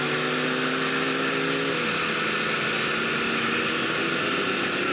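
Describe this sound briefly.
Motorcycle engine accelerating up through the gears: its note climbs in pitch and drops back at each shift, under a steady rush of wind noise.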